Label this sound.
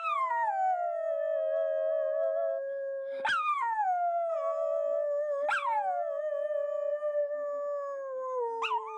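dog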